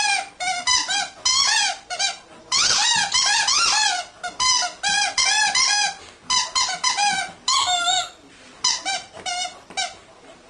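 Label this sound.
squeaky toy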